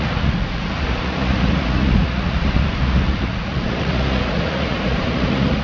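Wind buffeting the microphone in gusts, over the steady wash of rough surf breaking on the beach.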